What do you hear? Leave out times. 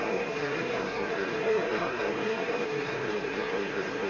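Steady electrical hum.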